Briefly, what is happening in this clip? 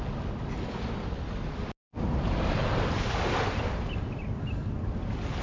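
Small waves washing onto a sandy shore, with wind buffeting the microphone.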